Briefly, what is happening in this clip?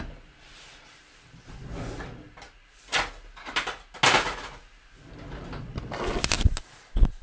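Kitchen handling sounds: a few separate knocks and clunks.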